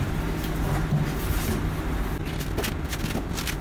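A white cardboard laptop box being opened and its contents handled: irregular rustling with light clicks and scrapes, busiest in the second half.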